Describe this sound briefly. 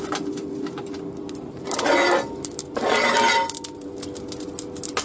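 Lumps of burning charcoal clinking and rattling as they are shovelled and raked with a metal tool out of a metal charcoal holder onto a masonry hearth, with several louder scraping rattles spread through.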